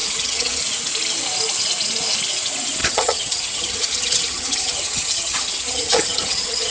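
Breaded crab deep-frying in a wok of hot oil over a wood fire: a steady sizzle, with scattered sharp pops and crackles.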